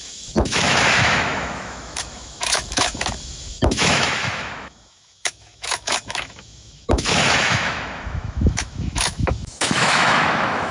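Rifle shots from a 350 Legend Ruger American Ranch bolt-action rifle with a 16-inch barrel: several sharp cracks a few seconds apart, each followed by a long rolling echo that fades over about two seconds. Short clicks fall between the shots.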